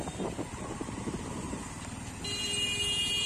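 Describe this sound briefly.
Busy city road traffic heard from a moving motorbike, with engine and road noise throughout.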